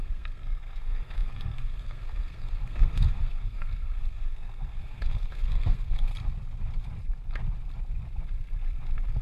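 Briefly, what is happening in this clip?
Mountain bike rolling fast down a rough dirt singletrack: wind buffeting the handlebar-mounted camera's microphone as a steady low rumble, with frequent clicks and knocks from the bike rattling over the bumps.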